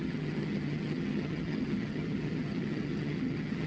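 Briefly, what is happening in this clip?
Cabin noise of a Boeing 787-8 taxiing: a steady low rumble from the engines and the rolling aircraft, with a faint steady hum through it.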